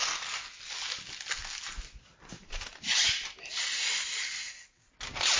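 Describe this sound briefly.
Masking paper being handled and torn: rustling and crinkling paper, with two sharp rips.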